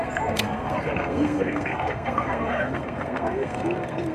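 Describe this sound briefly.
Spectators' chatter: several people talking and laughing close by, with crowd murmur behind.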